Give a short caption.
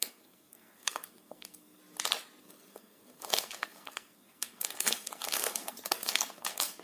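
A crinkly purple foil-lined snack wrapper is handled, twisted and pulled open by hand.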